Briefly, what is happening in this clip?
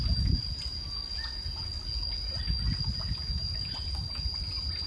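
Outdoor ambience.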